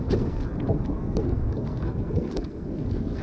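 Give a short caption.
Wind buffeting the microphone on a kayak at sea, a steady low rumble, with water slapping and splashing against the hull in short irregular bursts.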